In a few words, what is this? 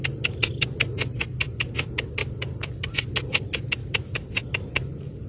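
clicking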